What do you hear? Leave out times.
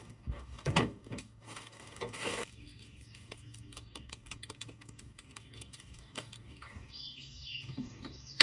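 A plastic bag crinkling as marinated deer meat is taken out of it.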